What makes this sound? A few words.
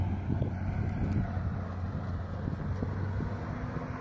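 pickup truck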